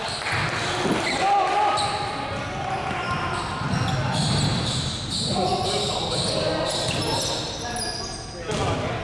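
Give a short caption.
Basketball game sounds echoing in a large gym: a ball bouncing on the wooden court among players' voices and calls.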